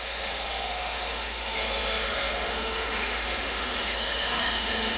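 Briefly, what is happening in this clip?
Wood lathe running while a turning gouge cuts along a spinning canary wood blank.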